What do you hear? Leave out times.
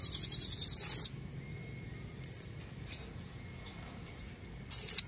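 Female blue-crowned hanging parrot calling.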